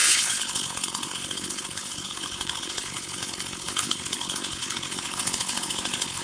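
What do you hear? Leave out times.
Stihl MS 241 two-stroke chainsaw making four full-throttle cuts through fallen logs. The engine pitch wavers and sags as the chain bites the wood, and it drops back to idle between cuts.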